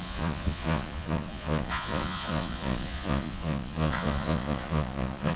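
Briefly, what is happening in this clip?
LMS Jubilee class 4-6-0 steam locomotive 45699 Galatea, a three-cylinder engine, pulling away with a train in steady chuffs from its exhaust over a constant hiss of steam.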